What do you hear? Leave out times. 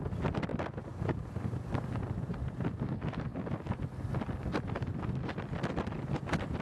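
Wind buffeting a motorcycle-mounted microphone over the motorcycle's engine running.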